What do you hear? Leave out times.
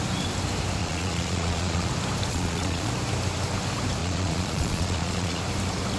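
Steady trickling of swimming-pool water over a low, steady hum.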